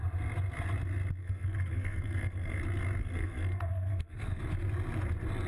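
Steady low rumble of wind buffeting and road vibration on a handlebar-mounted camera as a mountain bike rolls over pavement. A few sharp knocks come as the bike goes over bumps, one about four seconds in.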